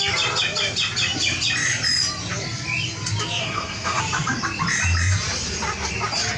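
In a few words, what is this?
rooster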